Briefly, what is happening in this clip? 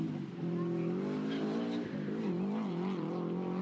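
Subaru Impreza WRX STI rally car's turbocharged flat-four engine pulling hard away through several gear changes, its pitch climbing and dropping back with each shift.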